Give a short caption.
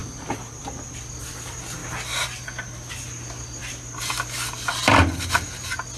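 Plastic parts of an Electrolux 12 kg top-loading washing machine being handled: irregular clicks and knocks as the lint filter is pulled from the agitator and the softener dispenser drawer is lifted out and slotted back in. A steady faint high whine and a low hum run underneath.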